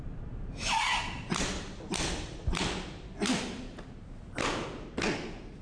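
Six sharp open-hand slaps on a karate student's bare skin, the teacher striking his tensed body to test the stance, with a forceful hissing exhale from the student just before the first slap.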